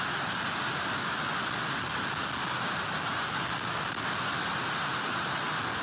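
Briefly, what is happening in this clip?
Hurricane wind and heavy surf: a loud, steady, dense noise that holds an even level throughout with no let-up.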